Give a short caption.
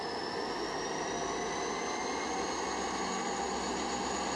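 Korail diesel-electric locomotive hauling a Mugunghwa passenger train away from the platform.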